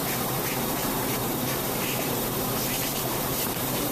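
Felt-tip marker scratching on paper in a series of short, irregular strokes as small capital letters are written.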